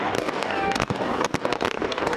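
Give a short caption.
Fireworks display: aerial shells bursting in a rapid, unbroken run of bangs and crackling.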